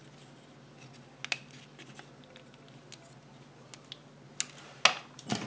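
Scattered small clicks and taps as hands pull chocolate shell pieces off a Kinder Surprise egg's yellow plastic capsule and turn the capsule in the fingers, with a few sharper clicks about a second before the end.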